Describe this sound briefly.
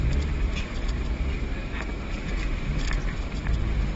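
Low, steady rumble of a car engine and road noise heard from inside the cabin, with a few faint clicks and no revving.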